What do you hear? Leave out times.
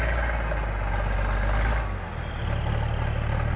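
Six-wheeled trial truck's engine running steadily under load as the truck crawls through deep mud.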